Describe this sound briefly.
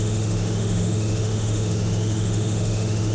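Gyrocopter's engine and propeller running steadily in level flight, a constant drone heard from the cockpit.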